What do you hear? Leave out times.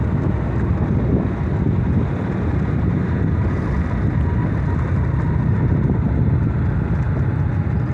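Wind buffeting the microphone on a moving motorbike, with the small engine running steadily underneath.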